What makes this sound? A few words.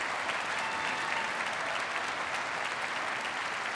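audience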